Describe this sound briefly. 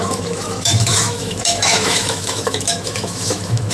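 A slotted metal spatula stirring mutton keema and potatoes frying in a pressure cooker pot: a steady sizzle with several sharp scrapes and knocks of the spatula against the pot.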